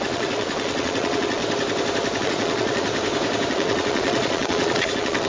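Motorcycle engine running steadily with a rapid, even beat, and one sharp click about four and a half seconds in.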